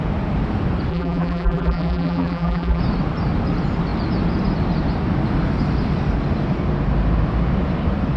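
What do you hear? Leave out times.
Steady city road traffic, a continuous low rumble of vehicles.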